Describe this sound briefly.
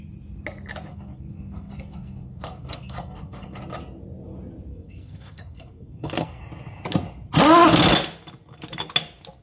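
Clunks and knocks of a golf cart wheel being handled and fitted onto its hub.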